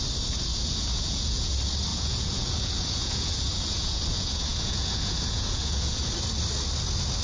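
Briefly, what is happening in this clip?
City street ambience dominated by road traffic: a steady low rumble of passing vehicles.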